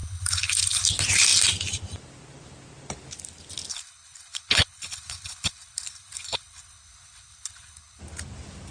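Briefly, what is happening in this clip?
Glossy slime squelching as hands squeeze and pull it apart in a glass tray, in four short bursts with quiet stretches between.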